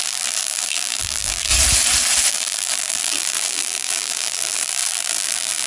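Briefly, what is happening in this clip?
King mackerel steaks frying in butter in a nonstick pan.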